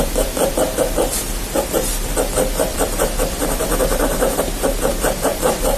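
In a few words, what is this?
pencil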